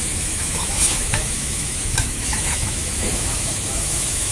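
Steady outdoor background hiss over a low rumble, with a few faint clicks about a second and a half, one and a half and two seconds in.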